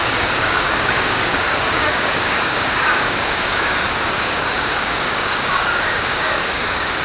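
Steady rush of Wachirathan Waterfall's falling water, an even noise without let-up.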